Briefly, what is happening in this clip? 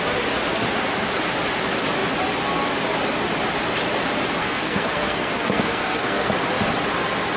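Steady, low ballpark ambience between pitches: an even background hiss.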